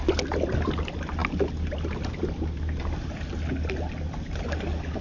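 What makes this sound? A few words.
fishing boat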